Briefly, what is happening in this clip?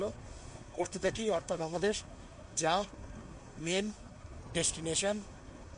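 Motorcycle engine running steadily, a continuous low rumble under a man's voice.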